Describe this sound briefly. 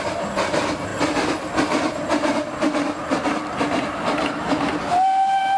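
A small narrow-gauge steam locomotive passing close, its running a loud, rapid rhythmic clatter of beats.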